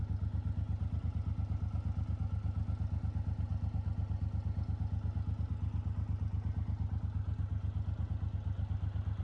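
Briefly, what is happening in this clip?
Suzuki Boulevard M109R's 1783 cc V-twin engine idling steadily, its exhaust note even and unchanging.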